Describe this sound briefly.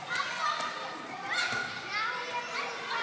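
Several children calling out and chattering with high voices in a large gym hall, with a few sharp knocks of hands and feet on the floor early on.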